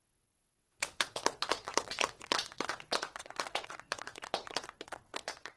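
Small audience clapping, starting about half a second in. The individual claps stand out, and the applause thins out near the end.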